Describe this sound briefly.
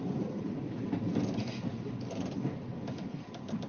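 Commuter train running along the track, heard from inside the carriage: a steady rumble with irregular clicks and knocks from the wheels and rails.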